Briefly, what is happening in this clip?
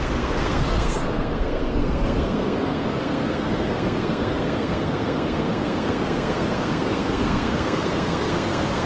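Rushing water of a waterfall and river, a steady, even roar, with a few brief low bumps of wind on the microphone.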